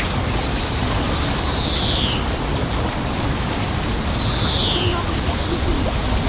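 Steady background noise with two high whistled notes, each falling in pitch, about two and a half seconds apart.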